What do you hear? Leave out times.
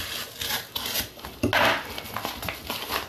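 Yellow padded mail envelope being slit with a hobby knife and torn open: irregular paper and plastic crinkling and tearing.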